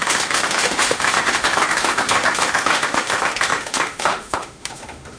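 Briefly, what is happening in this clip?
Audience applauding in a small meeting room.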